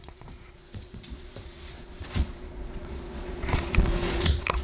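A dog dragging a pet bed with a small dog in it: scattered light clicks and scuffs that grow louder and busier about four seconds in, over a faint steady hum.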